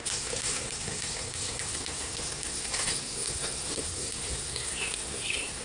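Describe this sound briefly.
Aerosol spray paint can spraying in two long bursts of hiss.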